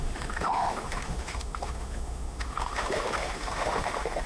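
A released bass splashing off through ankle-deep creek water just under a second in, then the creek trickling over the shallows.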